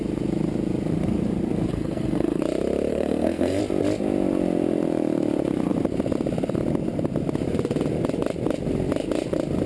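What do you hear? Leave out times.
Trial motorcycle engine running at low revs, heard up close from on board, the revs rising and falling continually as the bike picks its way up a rocky trail. Clatter and knocks from the bike working over the rocks run through it.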